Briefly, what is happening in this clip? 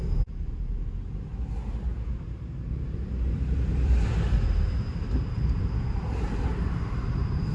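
Car driving on a city street, heard from inside the car: a steady low rumble of road and engine noise.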